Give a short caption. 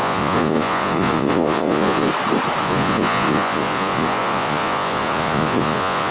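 Common guillemot colony on a sea cliff.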